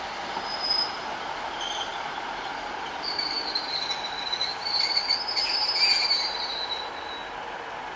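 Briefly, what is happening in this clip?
Class 156 'Super Sprinter' diesel multiple unit rolling into a station platform with a steady rumble.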